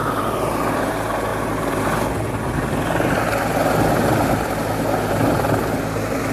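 Rescue helicopter hovering low overhead, with a steady drone from its rotor and engine.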